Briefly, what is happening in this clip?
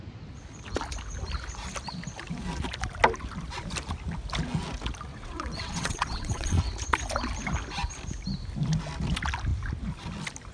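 Kayak being paddled: paddle blades dipping and splashing in the water.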